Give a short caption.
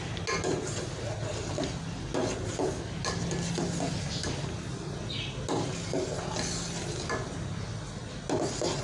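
A steel ladle stirring milk in a stainless steel pot, clinking and scraping against the pot's sides and bottom at irregular intervals, over a steady low hum.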